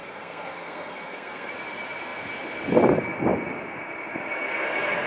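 Jet engines of an Airbus A330-300 airliner, Rolls-Royce Trent 700s, growing steadily louder as the aircraft approaches. Two brief louder bursts come about two and a half seconds in.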